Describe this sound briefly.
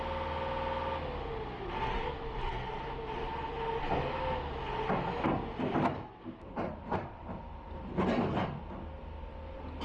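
Tractor engine running under load, banging away.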